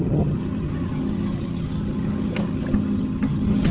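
A small engine running steadily, with a few faint clicks over it.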